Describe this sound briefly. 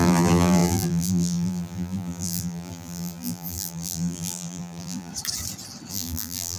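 A motor vehicle engine running.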